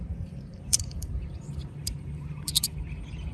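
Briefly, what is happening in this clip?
Small polished stones clicking against each other in a hand.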